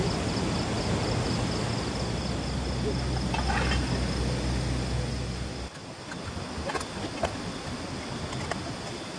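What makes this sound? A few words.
crickets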